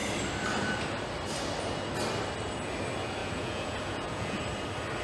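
Car assembly line machinery running: a steady mechanical din with hissing and faint squeals, with a short thump right at the start.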